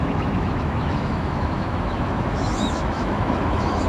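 Wood ducks giving thin, high, squeaky rising-and-falling calls, a short cluster about two and a half seconds in and a fainter pair near the end, over a steady low background rush.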